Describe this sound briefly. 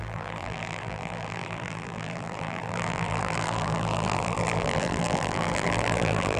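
Propeller engine of an ultralight Fieseler Fi-156 Storch replica flying low past.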